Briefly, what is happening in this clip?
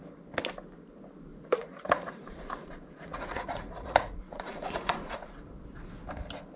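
Soft rustling and scattered light clicks of insulated wires being bundled and tucked by hand against an outboard motor's plastic lower cowling.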